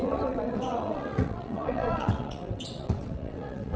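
A basketball bouncing on the court floor with a few sharp thuds, under the voices and shouts of players and spectators.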